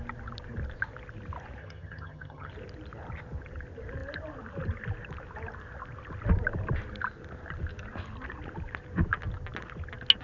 water dripping, flowing sound in the coal relic.
Zoom H6 with Aquarian H2a hydrophone.
臺灣